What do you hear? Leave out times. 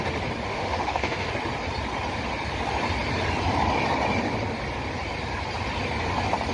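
Express passenger train's coaches rushing past at speed, a loud steady rush of wheels on rails.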